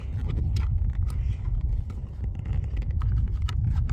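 Wind buffeting a phone's microphone as a steady low rumble, with scattered light clicks and scratches of the phone being handled and moved.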